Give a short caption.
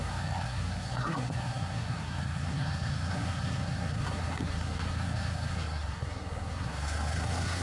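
Jeep rock crawler's engine running steadily at low revs as it creeps down over boulders, with a few sharp knocks of the vehicle on rock.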